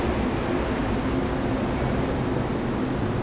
Perugia, Italy - traffic from the minimetro station of fontiveggie
traffic from the station